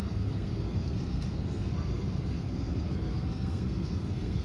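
Steady low roar of airliner cabin noise inside a Boeing 777-200ER on final approach: engine and airflow noise heard from a window seat.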